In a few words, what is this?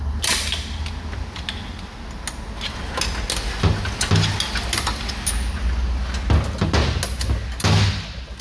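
hand tools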